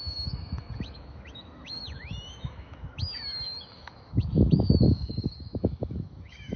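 A shepherd whistling commands to a working sheepdog: a string of short, high, clear whistled notes, some held level and some rising sharply. A loud gust of wind rumbles on the microphone about four and a half seconds in.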